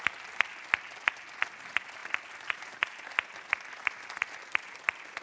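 Applause: people clapping, with distinct claps at a steady rate of about three a second over a faint spread of clapping.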